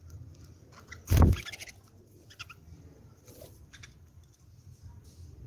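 Budgerigars in a cage giving a few short chirps, with one loud brief thump and rustle about one and a half seconds in.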